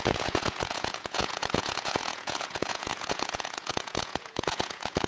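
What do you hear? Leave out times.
Ground fountain fireworks spraying sparks with a dense, continuous crackle and hiss of many tiny pops.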